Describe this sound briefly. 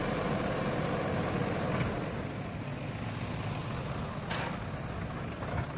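Sonalika DI-750 III tractor's diesel engine running steadily while the hydraulics tip a loaded trolley.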